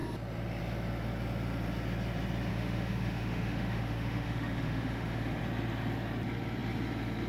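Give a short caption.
Kubota U25 mini excavator's diesel engine running steadily while its hydraulic drive head turns a helical pier into the ground.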